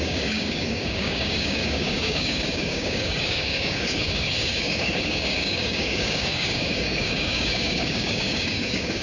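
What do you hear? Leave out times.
Freight cars rolling past close by: a steady rumble of steel wheels on rail with repeated clicking as the wheels cross the rail joints.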